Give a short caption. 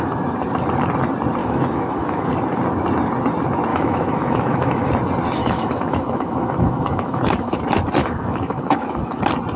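Steady rolling and wind noise of a bicycle ride on a road.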